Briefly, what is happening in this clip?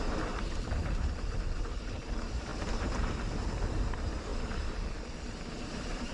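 Mountain bike descending a trail, heard from a camera on the rider: a steady rush of wind on the microphone over the rumble and rattle of tyres on the trail surface.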